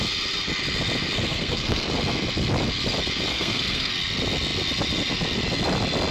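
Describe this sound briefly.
Synergy N5 nitro RC helicopter being started.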